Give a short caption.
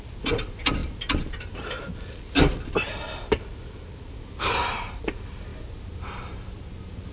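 Hand tools clicking and knocking against exhaust hardware under a car.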